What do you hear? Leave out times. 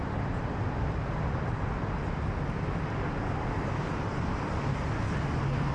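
City street ambience beside a road: steady traffic noise from passing vehicles, with people's voices in the background.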